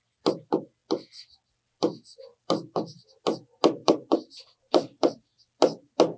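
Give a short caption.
Chalk knocking and tapping against a blackboard during handwriting.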